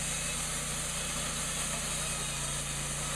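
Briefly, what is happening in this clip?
Engine of an EZ Boardwalk portable band sawmill running steadily under load while its band blade cuts along a log, a constant low hum.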